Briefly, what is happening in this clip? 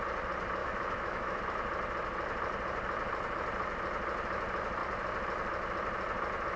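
A heavy engine idling, an even drone that does not change.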